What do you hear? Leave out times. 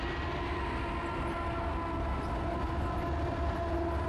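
Union Pacific freight locomotives' air horn sounding several blasts at a grade crossing.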